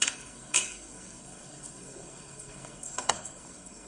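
A spatula knocking and scraping against a nonstick pan while sauces are stirred into vegetables: two sharp clicks in the first second, then a short cluster of knocks about three seconds in and another just after four.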